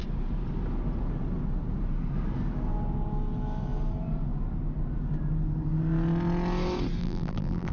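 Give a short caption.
Honda Civic Type R FK8's turbocharged 2.0-litre four-cylinder, heard from inside the cabin while driving hard on a track, its pitch climbing under throttle and dropping back several times.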